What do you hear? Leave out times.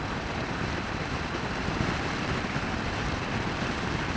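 Royal Enfield Meteor 350 motorcycle ridden at a steady cruising speed: a constant rush of wind and road noise, with the single-cylinder engine running beneath it.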